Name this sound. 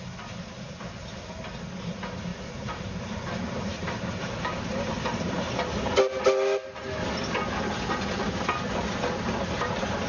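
steam train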